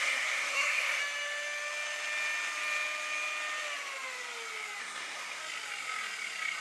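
Corded electric hand planer spinning up with a rising whine and running at a steady pitch as its blades cut into a wooden block. It then winds down with a slowly falling whine from about three and a half seconds in.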